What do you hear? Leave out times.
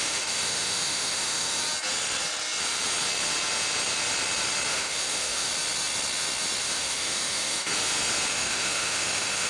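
Oscillating multi-tool with a custom wrench attachment running steadily, vibrating a rusted, seized nut on a turbocharger wastegate stud so that penetrating oil works into the threads.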